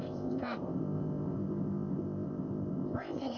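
Steady road and engine noise heard from inside a moving car's cabin.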